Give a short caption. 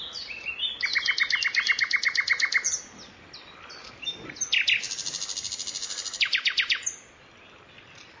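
Sikatan londo songbird singing.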